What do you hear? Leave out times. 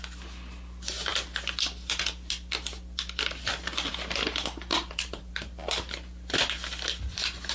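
A square sheet of paper being folded and creased by hand: irregular crinkling and crackling of the paper.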